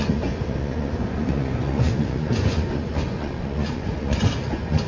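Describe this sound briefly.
Shatabdi Express passenger coaches rolling past at the platform, a steady rumble of wheels on rail with irregular clicks as the wheels run over rail joints.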